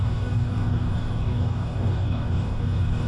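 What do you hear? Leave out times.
VDL Citea LLE 120 city bus's diesel engine idling, heard from inside the passenger cabin while the bus stands still.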